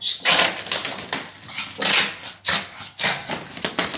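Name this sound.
dog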